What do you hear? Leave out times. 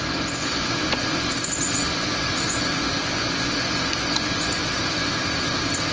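Steady machine hum with several fixed tones.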